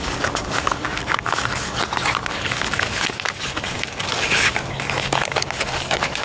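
Sheet of paper crinkling and crackling in irregular bursts as folded layers of an origami paper boat are pulled apart and worked into shape by hand.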